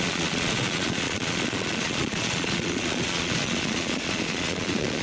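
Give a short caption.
Microlight aircraft engine and propeller held at full power through the takeoff run and climb-out, a steady, unbroken drone.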